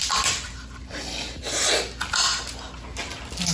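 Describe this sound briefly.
A woman's short, sharp breaths and sniffles, about six in a row.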